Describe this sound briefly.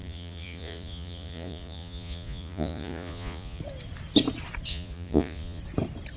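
Wild birds chirping and calling in quick, high notes over a low steady background.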